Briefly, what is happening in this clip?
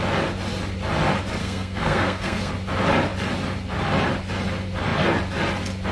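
Carpet-cleaning extraction wand being stroked over carpet.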